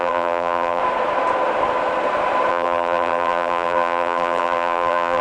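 Class 87 electric locomotive running slowly into the platform at the head of a passenger train: a steady whine over a noisy rumble, growing slightly louder as it comes closer.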